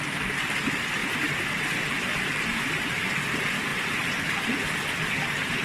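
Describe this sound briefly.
Shallow mountain stream running over rocks, a steady rush of water without any change in level.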